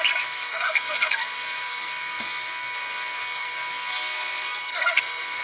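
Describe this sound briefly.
Vertical milling machine with its spindle running and an end mill cutting a step in a bar clamped in the vise. It gives a steady high whine with scattered short chirps and ticks.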